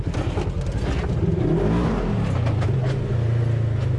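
Polaris RZR side-by-side's engine running as it is driven over a rough dirt trail, heard from inside the cab. The engine pitch rises and falls around the middle, then holds steady, with scattered knocks and rattles from the machine going over bumps.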